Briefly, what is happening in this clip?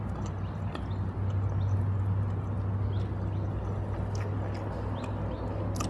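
Close-up eating sounds: wet chewing and small mouth clicks.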